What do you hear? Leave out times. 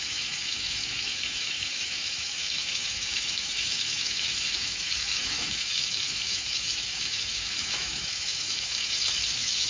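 Coconut-flour-coated crayfish frying in hot oil in a pan: a steady sizzle throughout.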